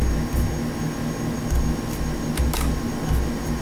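Computer mouse clicking twice, sharp and brief, about a second apart near the end, over a low steady hum of room noise.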